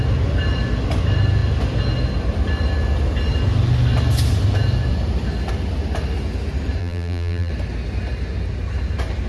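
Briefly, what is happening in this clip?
MBTA commuter rail train of bilevel coaches rolling slowly through the station.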